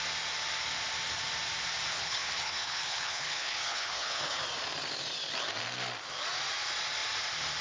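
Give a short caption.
Electric drill boring down through a stack of paperback books, its motor whining steadily as the bit shreds the paper.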